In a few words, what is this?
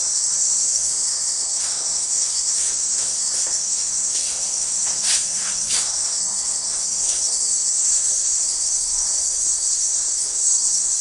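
insects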